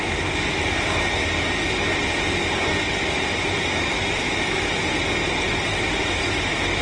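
Steady, even background hiss with a low hum, unchanging throughout.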